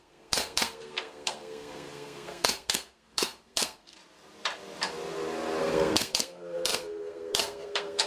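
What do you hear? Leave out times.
Pneumatic brad nailer firing nails into pine pallet-wood slats: sharp single shots, often in quick runs.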